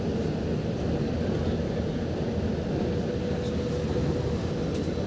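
A bus running along a road, heard from inside its cabin: a steady low rumble of engine and road noise, with a faint steady tone over it in the second half.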